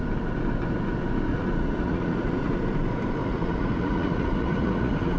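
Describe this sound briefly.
Rosewill food dehydrator's fan running with a steady whirring noise and a faint hum, heard close up inside the dehydrator's trays.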